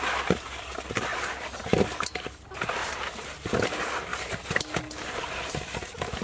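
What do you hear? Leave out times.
Hands scrubbing whole raw fish in a stainless steel bowl: wet rubbing and squelching with many small clicks of fish against fish and metal.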